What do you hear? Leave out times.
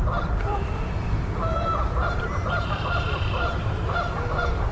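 Many geese honking without pause, their calls overlapping. These are nesting geese riled up by pelicans.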